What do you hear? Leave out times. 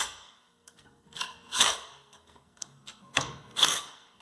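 Cordless power driver with a 1/2-inch socket running in short bursts, tightening the bolts that hold an alternator adapter plate to a small engine.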